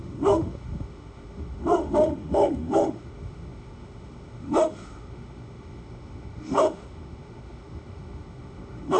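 An 11-year-old brindle pit bull barking, about nine short barks in all. Two come at the start, then a quick run of four, then single barks about two seconds apart. A steady low rumble runs underneath.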